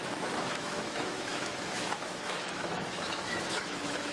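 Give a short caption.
Demolition noise from a Liebherr R 950 Demolition high-reach excavator breaking into a concrete building: a dense, continuous clatter of crunching concrete and falling debris with many sharp cracks, over a steady hum that comes and goes.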